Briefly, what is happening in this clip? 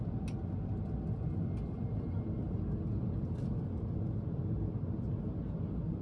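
Steady cabin noise of a Boeing 777-300ER airliner in cruise: a low, even rush of airflow and engine noise, with a faint thin hum tone that comes and goes.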